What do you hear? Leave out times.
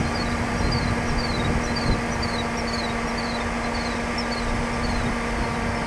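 Steady mechanical hum with a low pitch and even overtones, under gusty wind buffeting the microphone.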